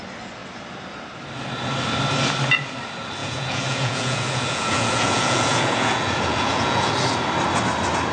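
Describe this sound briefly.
CAF Urbos 1 light-rail trams running along street tracks, their motors and wheels humming over a wash of city traffic noise.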